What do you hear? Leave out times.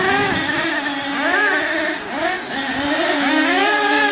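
Radio-controlled cars racing on a dirt track, led by a nitro truggy's small glow-fuel engine revving up and down, its pitch rising and falling with each burst of throttle.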